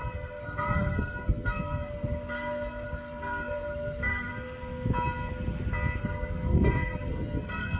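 Church bells ringing, several bells of different pitches struck one after another, a little under one strike a second, each note ringing on, over a low rumble.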